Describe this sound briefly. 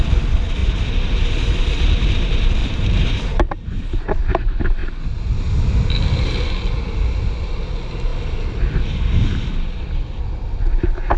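Wind buffeting an action-camera microphone on a pole, with the rolling roar of longboard wheels on asphalt at downhill speed. There are stretches of brighter hissing where the wheels scrub sideways in slides.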